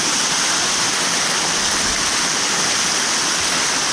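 Steady rushing noise of water, even throughout with no separate splashes.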